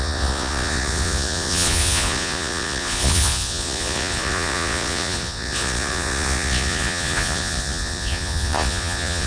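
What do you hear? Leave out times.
Garden hose spraying water onto an inflatable stand-up paddle board.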